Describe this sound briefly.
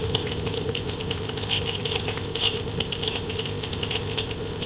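Cola boiling in a saucepan: a continual scatter of small bubbling pops and crackles, over a steady low hum.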